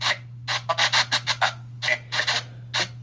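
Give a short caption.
Spirit box app on a smartphone sweeping through FM radio stations.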